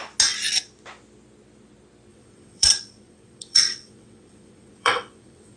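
A spoon clinking and knocking against dishes as tomato sauce is spooned out: about half a dozen short, sharp clinks spread apart, with a quick pair near the end.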